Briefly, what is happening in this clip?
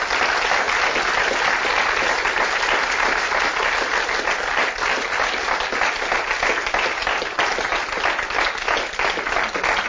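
Audience applauding.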